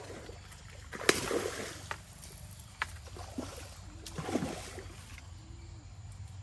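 A hooked fish thrashing at the water's surface as it is hauled in on a bamboo pole and line: irregular splashes and sloshing, the loudest about a second in and again about four and a half seconds in.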